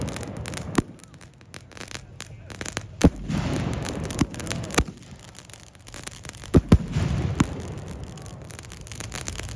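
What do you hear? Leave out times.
A salute cake firework firing aerial salutes.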